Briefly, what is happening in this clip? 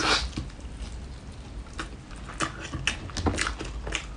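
Wet chewing and lip-smacking of a mouthful of fatty pork, heard as irregular sharp clicks.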